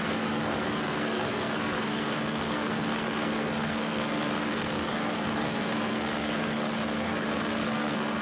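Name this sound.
engine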